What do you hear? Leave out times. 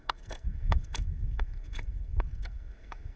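Small hatchet knocking into a stick of green European hornbeam on a wooden block, shaping a spatula blank.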